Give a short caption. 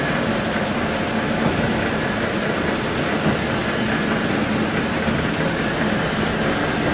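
Steady industrial machinery noise in a factory hall: a constant running hum with a few faint steady whines above it and no starts or stops.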